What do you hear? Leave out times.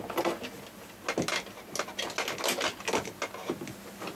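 Irregular clicks and light knocks of hands handling cables and plugs, reconnecting an oscilloscope's unplugged power supply. About half a dozen separate sharp clicks come at uneven intervals.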